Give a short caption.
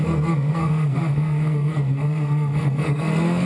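Osella PA9/90 sports-prototype race car's engine heard from its open cockpit while racing.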